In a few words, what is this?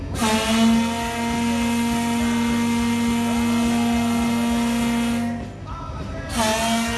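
steam whistle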